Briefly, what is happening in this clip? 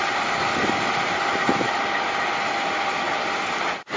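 Diesel engine of a KAI CC206 diesel-electric locomotive running as the train approaches.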